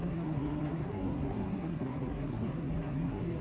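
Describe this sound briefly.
Steady low rumble of an airliner cabin in cruise flight: engine and airflow noise heard from inside the passenger cabin.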